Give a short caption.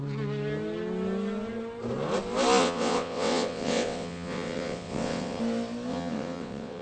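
Rally car engine, on a Honda Civic hatchback, revving hard, its pitch repeatedly climbing and dropping through gear changes and lifts off the throttle.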